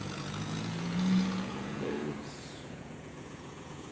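A vehicle engine running, its pitch rising slightly and its sound swelling to a peak about one and a half seconds in, then easing back to a steady low hum.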